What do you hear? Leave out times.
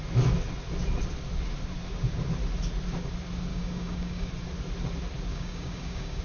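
Cab of a Z 50000 Francilien electric multiple unit running along the line: a steady rumble of wheels and running gear.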